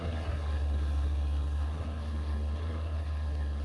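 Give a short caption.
Diesel engine of a Caterpillar 320 GC excavator running steadily under shifting load.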